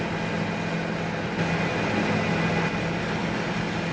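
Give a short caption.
Helicopter in flight heard from inside the cabin: a steady drone of engine and rotors with a strong low hum.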